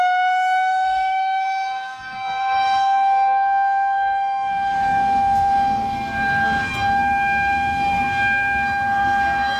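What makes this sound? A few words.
warning siren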